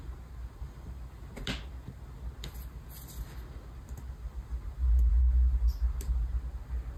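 Sparse small clicks of a diamond-painting drill pen picking up resin drills and pressing them onto the adhesive canvas, with one sharper click a little under one and a half seconds in. A low rumble starts about four and a half seconds in and fades over a second or so.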